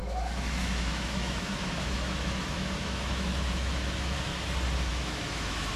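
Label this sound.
air blower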